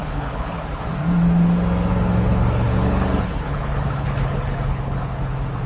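The Ringbrothers 1966 Chevelle's Chevy V8 cruising at low revs in sixth gear at highway speed. About half a second in, the engine note rises slightly and gets louder for a couple of seconds as it pulls, then settles back to a steady hum.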